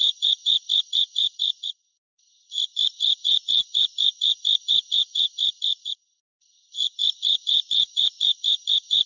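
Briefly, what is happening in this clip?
Grasshopper stridulating.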